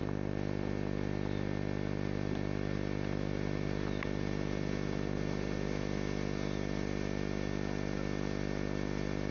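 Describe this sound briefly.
Steady machine hum at one constant pitch that never rises or falls, with a few faint clicks.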